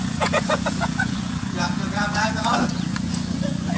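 Crinkling clicks of a plastic food bag being handled, then a goat bleating once for about a second in the middle, over a steady low hum.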